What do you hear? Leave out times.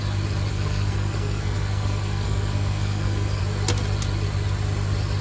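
Steady low electrical hum from the workbench.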